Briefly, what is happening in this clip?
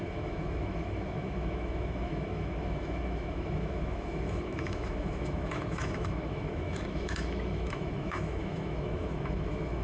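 Steady low room rumble with a few small, sharp clicks and taps from objects handled on a tabletop.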